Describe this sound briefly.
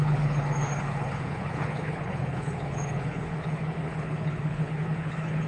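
Diesel engine of a loaded heavy truck running steadily, heard from inside the cab.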